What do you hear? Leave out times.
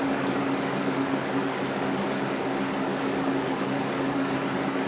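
About a dozen short, faint scraping strokes of a small Swiss Army knife blade drawn along a Gatco Tri-Seps ceramic sharpener, putting an edge back on a dull blade. A box fan hums steadily underneath and is the louder sound.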